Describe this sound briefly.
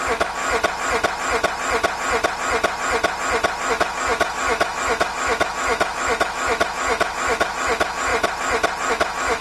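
Toyota 86 engine cranking on its starter motor without catching, an even repeating churn that goes on unchanged: the engine is failing to start.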